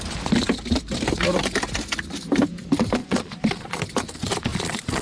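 Rapid, irregular knocks and thumps on a boat deck: a small freshly landed fish flapping about.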